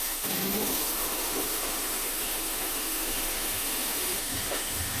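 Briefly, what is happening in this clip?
A few clicks and knocks as the bathtub faucet handle is turned.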